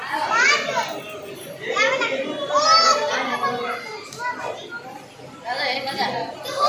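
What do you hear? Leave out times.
Children's voices calling and talking in high, swooping tones, mixed with other people's chatter.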